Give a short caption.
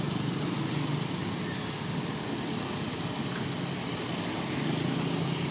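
A motor running steadily in the background as a low hum.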